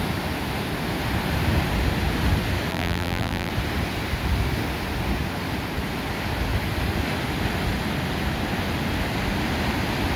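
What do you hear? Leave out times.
Ocean surf: waves breaking and washing in a continuous rush.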